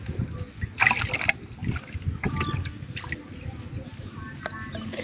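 Hands working through a wet nylon cast net to pick out fish: soft rustling and small ticks of the mesh, with trickling water, and a brief louder burst about half a second in.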